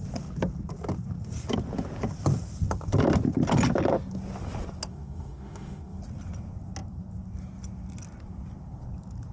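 Scattered clicks, then a burst of rattling and knocking about three seconds in, lasting about a second, as a pike is handled aboard a fishing kayak.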